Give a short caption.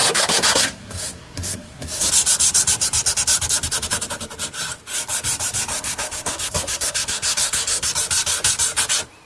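Sandpaper rubbing on a knife's wooden handle scales by hand in fast back-and-forth strokes.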